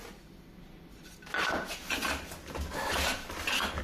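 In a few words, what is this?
hand plane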